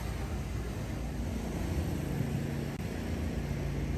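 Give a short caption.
Pressure washer running while a wand sprays water onto tractors: a steady hiss of spray over a low machine hum that fades in and out.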